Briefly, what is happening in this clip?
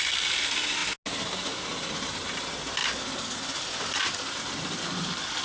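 Model J50 tank engine's small electric motor and wheels running on the track, a steady mechanical whirr and rattle that swells and fades. The sound cuts out abruptly several times.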